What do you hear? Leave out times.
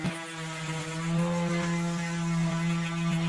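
Small DC motor of a homemade flexible-shaft rotary tool running steadily with a humming whine.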